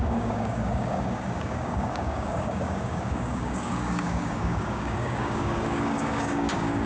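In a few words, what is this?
vehicle engine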